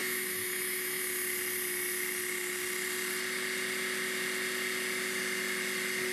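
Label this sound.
belt sharpener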